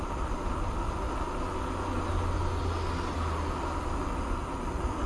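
Steady low noise of wind on the microphone and tyres rolling on pavement as an e-bike rides along a street at speed.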